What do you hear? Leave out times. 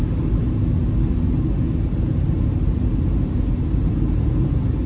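Steady low rumble of road and engine noise inside a moving car's cabin.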